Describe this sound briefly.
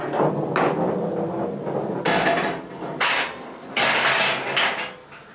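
Pool balls on a pub-style pool table.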